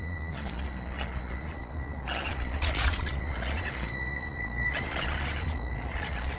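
Small brushed electric motor and gearbox of a 1/18-scale RC crawler truck driving in short throttle pulls up a wet, leafy slope, its tyres scrabbling over leaves and loose slate. The noise grows louder about two and a half seconds in and again about four and a half seconds in.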